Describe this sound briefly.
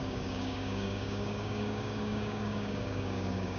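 Caterpillar D6R XL bulldozer's diesel engine working, its note sagging and climbing back several times as the machine loads and unloads.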